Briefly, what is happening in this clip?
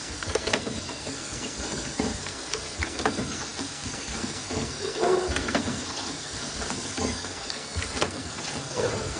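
Pneumatic perfume filling and crimping machine: a steady hiss of compressed air.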